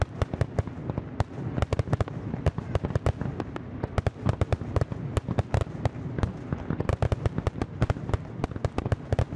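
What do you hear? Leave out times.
Fireworks display.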